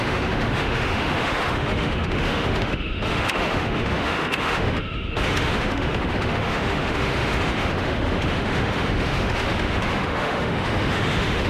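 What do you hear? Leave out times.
Steady rush of wind over the rocket's onboard camera microphone as it descends. The hiss thins briefly several times, and a faint high whistle comes and goes.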